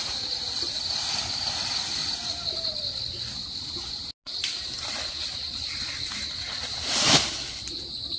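Insects droning steadily in one even, high pitch, with a brief loud rustle of leaves and branches about seven seconds in.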